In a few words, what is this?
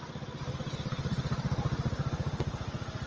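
engine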